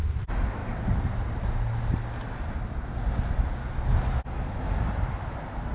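Wind buffeting the microphone: a low rumble that rises and falls, with two brief dropouts.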